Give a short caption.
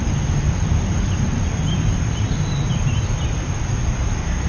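Outdoor ambience: a low, uneven rumble with a few short bird chirps scattered through.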